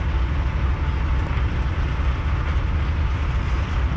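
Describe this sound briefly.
A diesel locomotive running, with a steady deep engine rumble and train noise.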